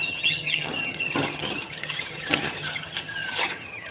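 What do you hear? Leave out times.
Shiny gift-wrapping paper crinkling and tearing in scattered rustles as a small present is unwrapped by hand, with birds chirping in the background.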